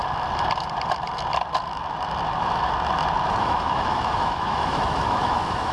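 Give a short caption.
Steady rush of wind on the microphone and tyre noise on asphalt from a bicycle rolling along a road.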